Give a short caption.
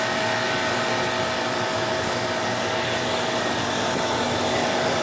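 Small round cooling tower running: its fan and the water falling through the fill make a steady rushing noise with a faint steady hum over it.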